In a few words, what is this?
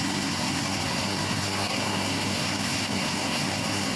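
leaf blower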